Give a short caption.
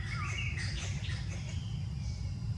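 Birds chirping and calling in the forest canopy: many short, quick notes overlapping throughout, over a faint steady high insect-like tone and an even low rumble.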